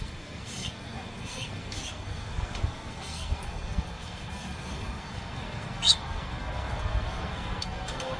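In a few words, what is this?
bird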